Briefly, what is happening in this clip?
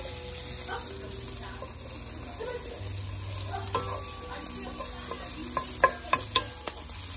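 Diced onions sizzling in a frying pan with a steady hiss, while a wooden spoon stirs and scrapes them, tapping and clicking against the pan over and over.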